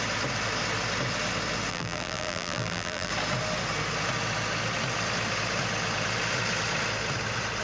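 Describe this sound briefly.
Tractor-mounted PTH Stabicrusher rotor crushing stone in a gravel track, together with the tractor's diesel engine: a loud, steady mechanical running with no pause.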